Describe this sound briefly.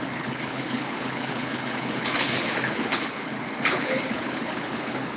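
Telehandler's diesel engine running steadily at idle, with a few short, louder noises over it.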